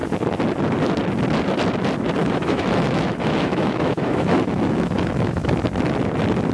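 Wind buffeting the microphone of a boat under way, in a steady gusting rush, with the noise of the boat running through the water beneath it.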